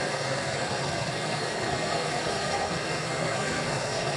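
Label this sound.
gas torch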